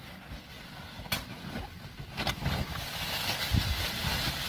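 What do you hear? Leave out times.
Plastic and fabric bags rustling and crinkling as gloved hands rummage through them, with small knocks and clicks from the objects inside.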